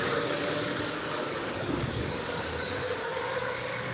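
Go-karts running on an indoor track: a steady mechanical whine over a wash of motor and tyre noise.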